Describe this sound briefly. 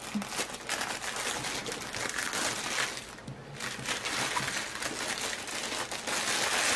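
Clear plastic wrap crinkling and crackling as hands pull it off a storage case.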